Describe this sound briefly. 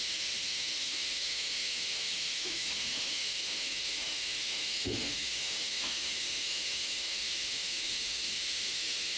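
A steady high hiss.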